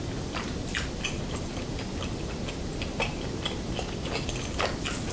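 Close-miked chewing of a soft, saucy chili cheese rice casserole: irregular wet mouth clicks and smacks, several a second, over a steady low background hiss.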